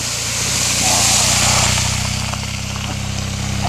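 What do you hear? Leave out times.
Adventure motorcycle engines on a dirt track: first a motorcycle approaching, its engine growing louder.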